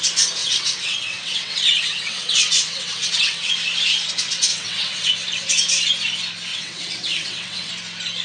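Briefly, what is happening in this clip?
Budgerigars chattering: a continual stream of high chirps and warbles, busier in stretches, over a steady low hum.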